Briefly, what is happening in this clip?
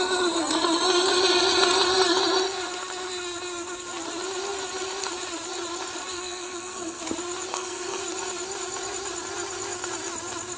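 Small electric gear motors of a homemade remote-controlled robot whining steadily as it drives.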